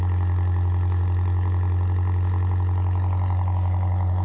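BMW M5's twin-turbo V8 idling through its quad exhaust, a steady low drone that holds an even pitch throughout.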